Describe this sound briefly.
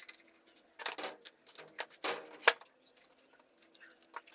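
Metal clinks, clicks and rattles of a square-hole drill adapter's steel parts being handled and fitted to an electric drill.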